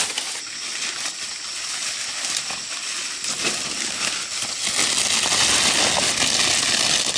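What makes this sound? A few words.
rustling leaves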